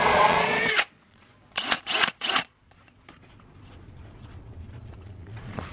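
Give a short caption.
Cordless drill spinning a hole saw in reverse to cut a 1.5-inch hole through vinyl siding. It runs in several stretches, the motor whine rising and falling.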